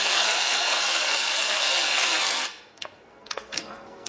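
Cordless electric ratchet running steadily on a socket extension, spinning out a bolt on the engine's water pump housing, then stopping suddenly a little under two and a half seconds in. A few faint clicks of metal parts being handled follow.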